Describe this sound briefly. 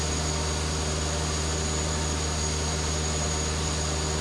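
Steady drone of a Van's RV-7A's piston engine and propeller in flight, heard inside the cockpit, unchanging in pitch and level.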